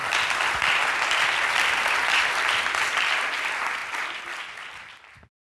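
Audience applauding, a dense patter of many hands clapping that eases off slightly and then cuts off abruptly near the end.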